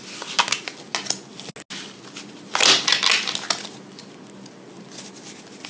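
Tarot cards being shuffled and handled: a quick run of crisp snaps and crackles about half a second in, then a louder burst of riffling about two and a half seconds in, with softer ticks between.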